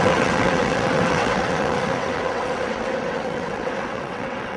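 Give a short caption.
Class 377 Electrostar electric multiple unit passing close beneath and running away.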